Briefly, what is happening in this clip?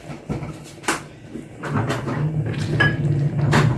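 Kitchen handling clatter: a scattering of clicks and knocks as containers and a cupboard are worked while seasoning a pot of sauce.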